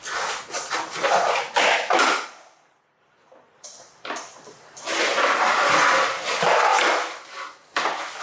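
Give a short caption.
Plastic toy dump truck clattering and scraping on a wood floor in irregular bursts, with a few sharp knocks, as a baby monkey pushes and tips it.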